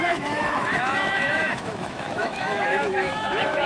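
Several voices calling out loudly to a passing pack of middle-distance runners. A PA announcer ends a sentence at the start.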